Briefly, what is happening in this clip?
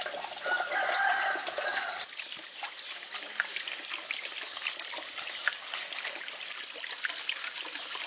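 Water trickling and running steadily.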